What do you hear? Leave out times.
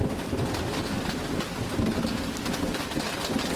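Rain falling steadily in a thunderstorm.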